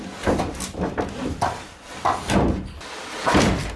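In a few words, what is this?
knocking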